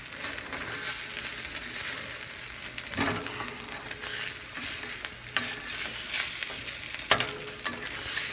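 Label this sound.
frying eggs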